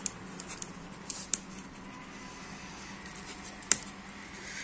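Felt-tip pen writing on paper: faint scratching strokes and small ticks, with two sharper clicks about a second and a half and four seconds in.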